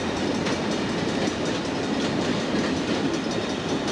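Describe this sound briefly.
A freight train's cars rolling past close by: a steady rumble and clatter of steel wheels on the rails.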